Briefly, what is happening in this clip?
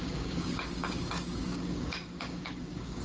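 Sea robin roe frying with onions and herbs in an uncovered pan: a steady sizzle with scattered sharp pops and clicks.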